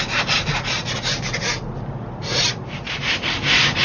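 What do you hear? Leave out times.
Hand file and sanding block rasping back and forth along the edge of a foam blank, shaving and smoothing a bevel.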